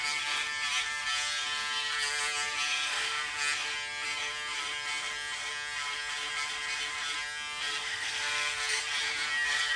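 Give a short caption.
Braun Series 6 electric foil shaver running steadily as it is drawn over stubble on the neck and jaw.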